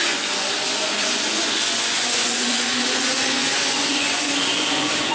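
Keihan 2200-series electric commuter train running along the platform: a steady rush of wheels and running gear, with a faint hum that rises slowly in pitch.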